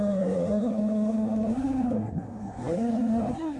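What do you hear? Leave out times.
Electric motors and propellers of an FPV quadcopter drone buzzing in flight, heard from the camera on board.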